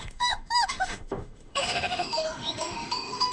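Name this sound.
dog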